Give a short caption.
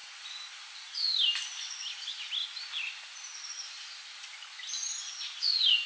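Several songbirds singing and calling: chirps, a few sharp chip notes and, later on, quick falling whistles, over a steady soft hiss of light spring rain.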